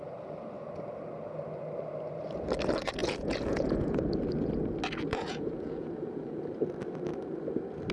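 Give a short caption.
Steady, muffled underwater noise heard through a submerged camera's housing.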